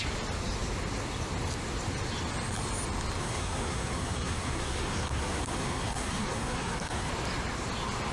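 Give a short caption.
Steady low outdoor background noise with a few scattered short, sharp clicks and no clear birdsong.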